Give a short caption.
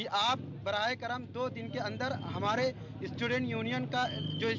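A man speaking continuously into reporters' microphones.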